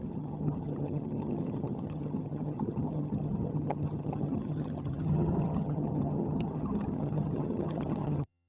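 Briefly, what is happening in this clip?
Ocean waves.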